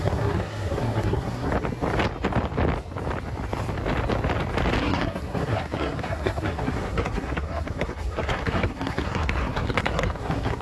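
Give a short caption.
Wind buffeting the microphone on a moving motorcycle, with a steady low engine and road rumble underneath.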